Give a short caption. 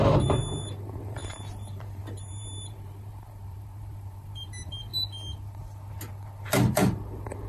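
Hoover Axi Smooth 1600 washing machine on its spin, drum and motor running steadily at speed with a whine and rush.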